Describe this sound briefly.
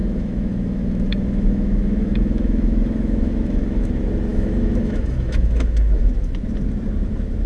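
Vehicle driving slowly along a dirt and gravel road: a steady engine hum whose pitch drifts up and down with speed over a heavy low rumble of tyres, with scattered light ticks and rattles.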